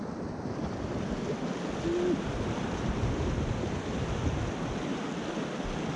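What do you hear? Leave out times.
Rushing river water with wind buffeting the microphone, a steady noise.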